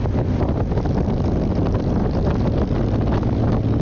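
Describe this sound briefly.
Motorcycle engine running steadily at cruising speed on the open road, with wind rushing over the microphone.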